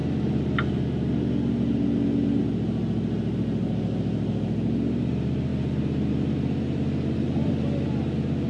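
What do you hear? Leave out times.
1976 Chevy C65 log truck's engine running steadily while its hydraulic log loader works, the engine note shifting a few times under load.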